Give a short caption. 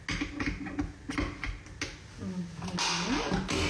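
Kitchen equipment being handled and set down on a wooden worktop: a string of separate clicks and clacks.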